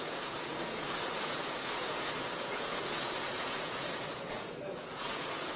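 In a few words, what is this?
hiss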